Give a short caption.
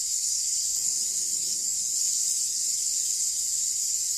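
Cicadas calling: a loud, steady, high-pitched buzz with no breaks.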